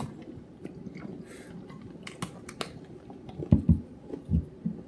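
A child chewing a big mouthful of mint chocolate chip Oreo cookie, with scattered soft crunches and mouth clicks.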